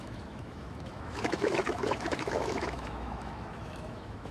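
A drink slurped through a straw from a cup, a gurgling, bubbling suck lasting about a second and a half.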